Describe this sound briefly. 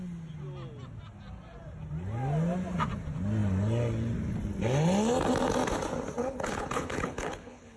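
A Toyota Supra's engine runs loud and steady as the car pulls away.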